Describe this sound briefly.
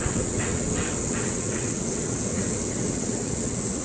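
A chorus of cicadas gives a steady, high-pitched shrill hiss.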